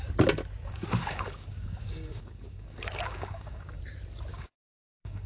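Shallow water splashing and sloshing as a person wades and pushes an aluminium pot through it, with water poured from a plastic bottle at the start. The sound cuts out briefly near the end.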